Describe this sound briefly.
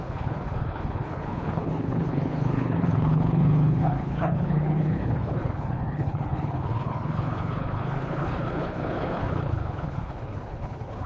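Yamaha Sniper 155's single-cylinder engine running while riding at low speed.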